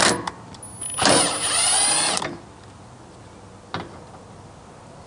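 Cordless drill with a 10 mm socket backing out bumper bolts. A short burst at the start, then a sharp click and about a second of motor whine that falls in pitch as the drill runs.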